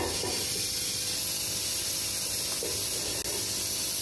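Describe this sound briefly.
Steady hiss of a large aluminium pot of meat broth and rice cooking on the stove, with a few light metal clinks of a ladle against the pot.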